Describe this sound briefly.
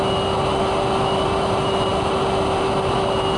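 Krossblade SkyProwler 2's electric motor and propeller running at high throttle in fast fixed-wing flight, heard onboard: a steady whine at one constant pitch over loud rushing wind noise.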